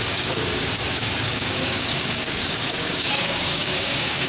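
Marinated chicken malai boti skewers sizzling steadily on an oiled grill pan over low heat while they are turned over.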